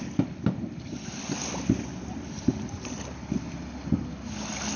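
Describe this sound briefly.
Fireworks bursting at a distance.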